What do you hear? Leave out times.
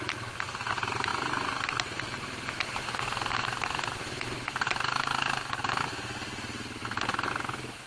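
Quad bike (ATV) engine running over a rough, muddy trail, its note swelling and falling with the throttle, with many sharp knocks and rattles from the jolting ride.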